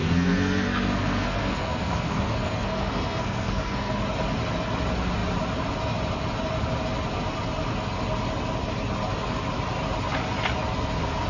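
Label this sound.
machine hum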